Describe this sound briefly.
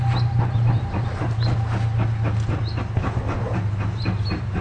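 Passenger coaches rolling past, wheels clattering over the rail joints.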